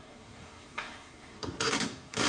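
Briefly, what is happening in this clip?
A few knocks and clicks as a wooden bracelet blank is fitted onto a lathe chuck.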